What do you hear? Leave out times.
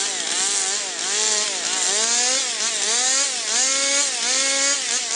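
Stihl two-stroke chainsaw carving into a log, its engine note rising and falling over and over as the throttle is worked.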